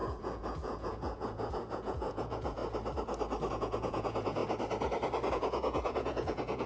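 G-scale model steam locomotive running past close by with its freight wagons, making a rapid, even beat that grows loudest about four and a half to five and a half seconds in as it passes, over a faint steady hum.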